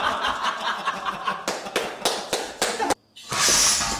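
A man laughing hard, with sharp slap-like strokes among the laughs. After a sudden cut, the homemade head-shot rig fires: a short, loud hiss of compressed air from a 120 PSI air tank blasts spaghetti sauce out through a tube.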